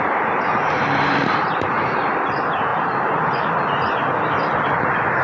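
Steady outdoor city background noise with a single sharp click about one and a half seconds in.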